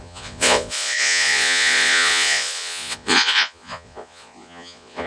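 Bent steel round-rod frame scraping across a steel checker-plate firepit tray for about two seconds, with a faint metallic ringing. This is followed by two sharp metal clanks as the rod is knocked into place, then a few light taps.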